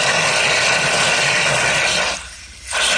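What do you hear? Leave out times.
Float valve refilling a rusty cast-iron STOM Cardiff 146 cistern: water jetting into the tank with a loud hissing rush and a steady whistle.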